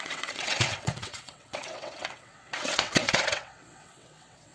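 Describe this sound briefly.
Battery-powered toy train motors and gearboxes whirring and rattling as the locomotives shove each other along plastic track, with sharp plastic clatters as trains bump and fall.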